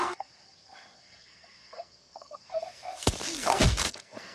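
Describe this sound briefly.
Two people fighting at close quarters.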